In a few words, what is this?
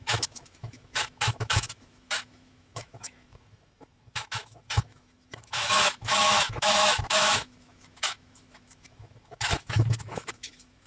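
drill-driver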